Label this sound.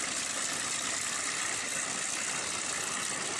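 aircraft engine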